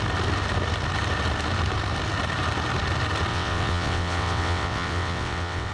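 Electric countertop blender motor running steadily under load, churning fish heads and innards into a thick paste, with a faint steady whine over the whir. It starts to die away at the very end.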